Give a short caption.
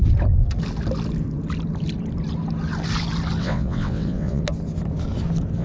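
Bow-mounted electric trolling motor humming steadily under a small aluminium fishing boat.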